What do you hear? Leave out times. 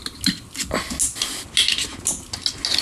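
Scattered light plastic clicks and rattles from an engine wiring harness and its coil pack connectors being handled and pressed into place by hand.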